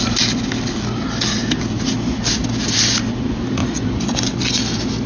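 Paper being handled and pressed down on a sheet: soft rustles and scrapes, with a sharp tick about half a second in, over a faint steady low hum.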